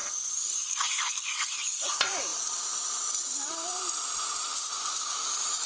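Steam hissing steadily from a Krups XP1020 steam espresso machine switched over to steam, with a crackling sputter about a second in.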